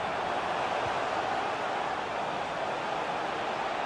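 Steady stadium background noise under a football broadcast: an even, unbroken hum with no distinct events.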